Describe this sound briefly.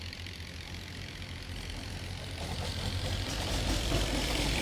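Diesel-electric locomotive running light, its engine a steady low drone that grows louder as it draws near.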